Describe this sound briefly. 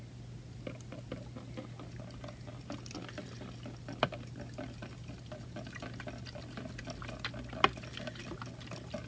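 Water dripping and trickling out of a liquid-filled glitter phone case being shaken over a plastic bucket, with small clicks from handling the case. It is faint, with a few sharper ticks.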